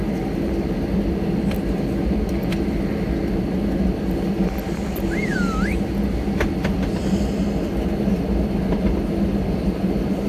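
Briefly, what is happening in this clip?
Cabin noise of an Airbus A320-214 taxiing: its CFM56 engines at taxi power give a steady hum, over a low rumble from the rolling aircraft.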